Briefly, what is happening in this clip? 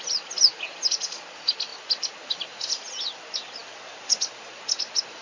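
White wagtail (black-backed Japanese race, Motacilla alba lugens) calling almost without pause.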